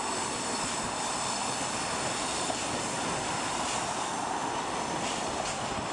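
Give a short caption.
A long rake of loaded aggregate box wagons rolling past on a tight curve: a steady, loud rumble of wheels on rail, with high squealing tones from the wheels on the curve.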